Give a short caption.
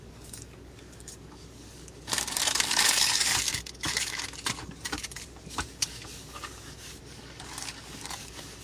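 Chewing of a crisp mouthful of dried roasted seaweed.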